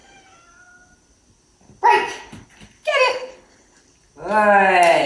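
Three drawn-out voiced calls, each falling in pitch, the last about a second and a half long.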